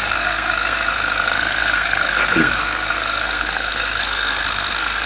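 2011 Audi TT 2.0 TFSI turbocharged four-cylinder engine idling, with a steady high-pitched whine over it and a low rapping noise. The owner suspects a noisy vacuum pump, or else a high-pressure fuel pump roller tappet knocking in its bore.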